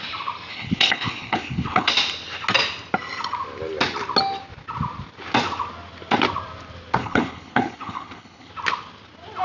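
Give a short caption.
A heavy butcher's chopping knife striking beef on a round wooden log block.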